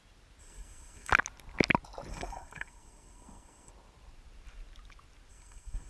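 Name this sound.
water splash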